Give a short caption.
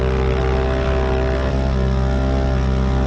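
Can-Am Renegade XMR 1000R's Rotax V-twin engine at full throttle.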